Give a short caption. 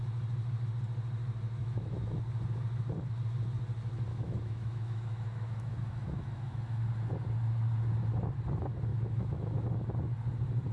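Chevrolet 350 small-block V8 idling steadily with a low, pulsing exhaust note.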